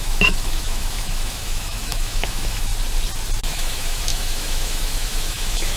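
Cabbage pancake batter frying in melted ghee in a pan, a steady quiet sizzle with a few faint pops as the first side browns.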